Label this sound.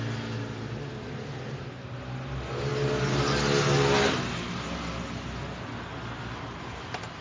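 vehicle engine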